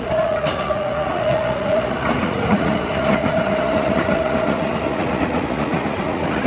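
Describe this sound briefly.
JR 205 series electric commuter train sounding a long, steady horn with two short breaks.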